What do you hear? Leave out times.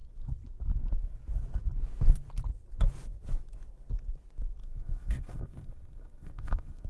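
Boston Terrier puppy chewing and gnawing on a microphone, heard right at the mic: irregular thumps, clicks and scrapes of teeth and jaws on the mic body.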